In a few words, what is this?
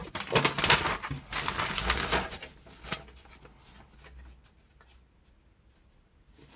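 paper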